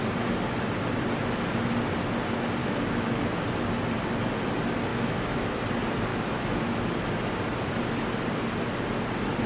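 Steady fan noise: an even whooshing hiss with a faint low hum.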